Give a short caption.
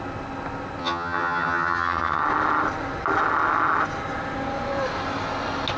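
Hands working a small plastic cooling fan with a thin drill bit on a workbench.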